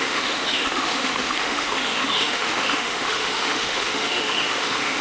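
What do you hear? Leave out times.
Water trickling and running steadily.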